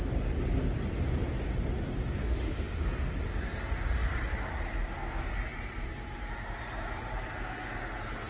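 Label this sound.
subway train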